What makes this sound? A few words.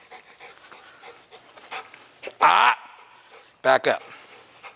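dog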